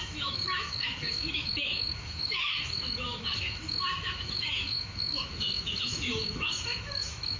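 A steady, high, pulsing chirp like crickets, with indistinct voices over it.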